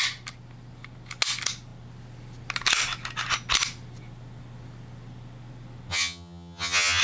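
Heckler & Koch USP 45 Compact Tactical pistol's slide and action being worked by hand after reassembly, giving sharp metallic clicks and clacks in about six short groups over a steady low hum.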